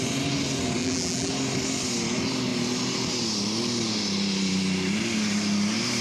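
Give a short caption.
Super stock pulling tractor's turbocharged diesel engine running flat out under load during a pull.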